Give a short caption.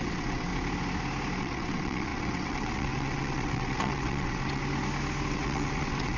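Escorts Digmax backhoe loader's diesel engine running steadily as the backhoe arm digs soil, its pitch rising and falling as the hydraulics take load, with a few faint knocks.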